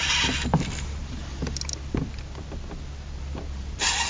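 Spinning reel drag buzzing twice in short bursts as a hooked largemouth bass pulls line off: once just after the start, for under a second, and again near the end. Small clicks and rod handling sounds come in between.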